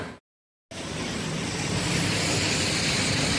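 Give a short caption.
City street traffic on wet pavement: a steady hiss of tyres and engines from passing cars.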